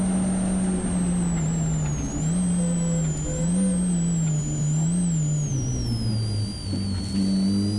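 Peugeot 206 rally car's engine heard from inside the cabin, held at high revs, then the revs fall with a few short rises and dips as the car slows for a chicane, and climb again near the end as it accelerates. A high whine rises and falls with the revs.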